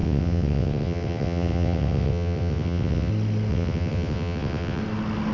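An engine running steadily at a constant speed, with a car passing about five seconds in.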